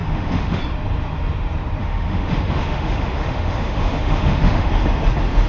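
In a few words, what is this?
freight train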